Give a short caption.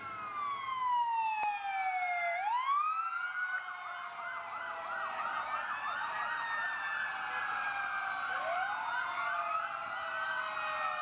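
Several fire apparatus sirens wailing and yelping over one another at once.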